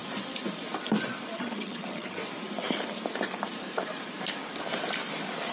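Soft scattered clicks and small knocks of a steel bowl and a hand working curry into a plate of rice, the loudest a single knock about half a second in.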